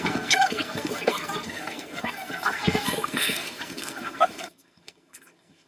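A class of children getting up from their desks and moving across the room together: scattered small voices and short knocks and bumps of chairs and desks. The bustle cuts off suddenly about three-quarters of the way in.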